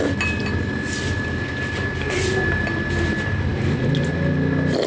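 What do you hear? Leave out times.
Eating sounds: a metal spoon clinking and mouth sounds of taking in and chewing a spoonful of noodles.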